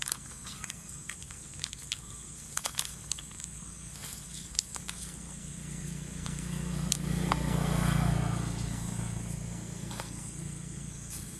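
Scattered light crackles and clicks, then a passing vehicle's low engine hum that swells over a few seconds and fades away again in the middle of the stretch.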